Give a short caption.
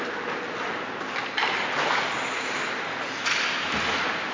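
Ice hockey play in an indoor rink.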